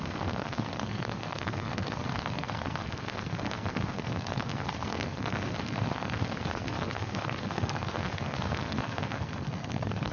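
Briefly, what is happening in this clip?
Steady rain falling: an even hiss with many separate drop ticks scattered through it.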